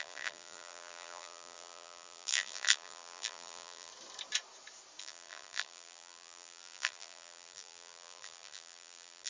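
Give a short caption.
Metal hand tools and radial arm saw parts clinking and clicking against each other and the workbench during hand disassembly: scattered sharp metallic clicks at irregular intervals, a few of them loud.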